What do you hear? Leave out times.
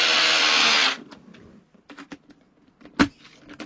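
Cordless electric screwdriver running steadily as it screws a tungsten stud into a rubber wading-boot sole.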